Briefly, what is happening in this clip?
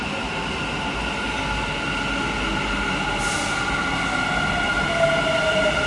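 Dubai Metro train approaching an underground platform behind glass platform screen doors.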